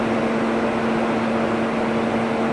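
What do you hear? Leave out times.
Diesel engine of an NS Plan U diesel-electric train unit running steadily at standstill, a constant hum with a few held tones.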